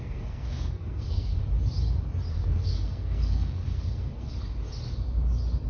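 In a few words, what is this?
bird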